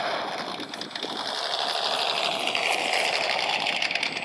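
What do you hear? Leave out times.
Simulated truck engine sound from a PRC QX-4 mini rock crawler's onboard sound unit, played through its small speaker, so thin and without bass.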